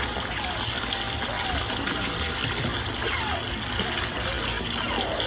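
Steady rushing of running water in an otter's aquarium tank, with faint short squeaky glides now and then.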